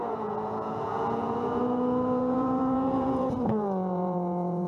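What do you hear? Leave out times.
Rally cars at full throttle on a gravel stage, among them a Honda Civic hatchback, engines revving hard with the pitch climbing and dropping through gear changes as they pass.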